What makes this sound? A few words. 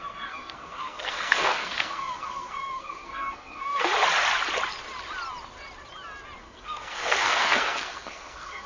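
bird flock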